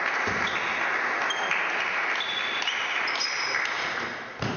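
Table tennis rally: the celluloid ball clicking off rackets and the table in quick succession, over a steady hiss, with a few brief high squeaks. A dull thump near the end.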